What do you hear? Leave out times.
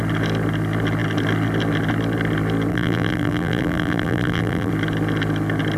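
Small Hangkai outboard motor running at a steady speed.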